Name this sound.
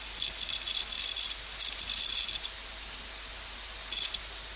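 clicking noise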